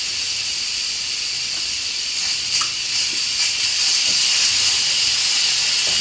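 Instant Pot electric pressure cooker at pressure, letting out a little steam with a steady, high hiss that grows slightly louder about halfway through. A small seep of steam while pressure cooking, which the owner says happens from time to time and is totally fine.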